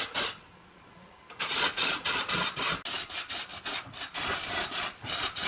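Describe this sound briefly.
Rapid, rhythmic rasping strokes of a hand tool worked back and forth on wood.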